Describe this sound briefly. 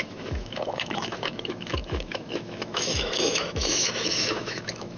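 A person chewing a mouthful of steak and saucy noodles.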